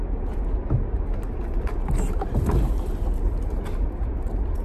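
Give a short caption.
Steady low rumbling noise with a few brief knocks.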